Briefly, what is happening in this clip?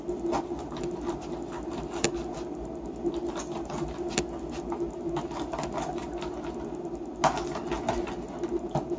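Plastic knife and fork clicking and scraping against plastic takeout containers while cutting food.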